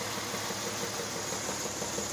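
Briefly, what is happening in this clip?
Caterpillar 3306DI turbocharged 10.5-litre six-cylinder diesel engine idling steadily.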